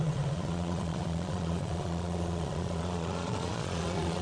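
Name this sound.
car engine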